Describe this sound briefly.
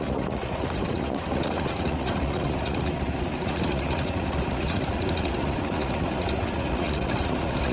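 Golf cart driving along a gravel road.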